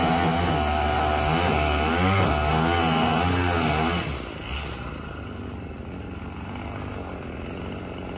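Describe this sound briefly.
Gas-powered string trimmer running, its engine pitch rising and falling with the throttle.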